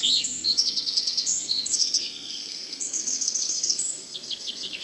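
Small songbirds singing: rapid high trills and chirps, several overlapping.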